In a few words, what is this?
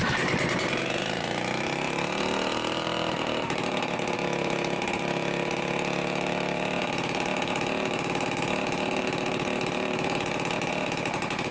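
rototiller engine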